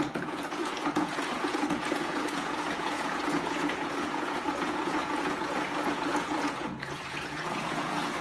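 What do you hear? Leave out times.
Coconut milk and sugar sloshing and swirling in a plastic bucket as it is stirred round by hand with a wire whisk on a wooden handle, a steady churning that breaks off briefly a few times. The stirring is meant to dissolve the sugar before the flour is added.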